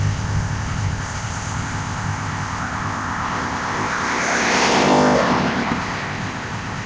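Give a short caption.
Road traffic: a low engine rumble fading out.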